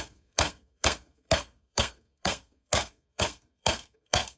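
A 20-ounce framing hammer striking a half-cut, glued PVC drain pipe fitting. There are ten sharp thunks, about two a second, each with a short ring. The hammer blows test whether the glue joint will break.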